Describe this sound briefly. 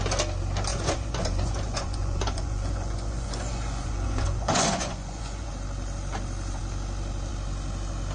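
JCB 3DX backhoe loader's diesel engine running steadily under load while the backhoe digs, with scattered knocks and clatter as the bucket and arm work the soil and roots.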